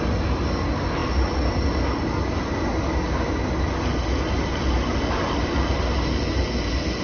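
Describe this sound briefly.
Steady rushing hiss over a low hum from an IPG LightWELD XR handheld laser welder with wire feeder, welding a stainless exhaust pipe joint.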